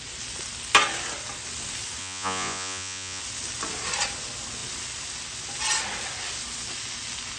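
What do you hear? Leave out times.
Steak and vegetable stir fry sizzling on a Blackstone flat-top griddle turned up high to brown. About seven short scraping strokes come at uneven intervals as the food is stirred and turned across the griddle.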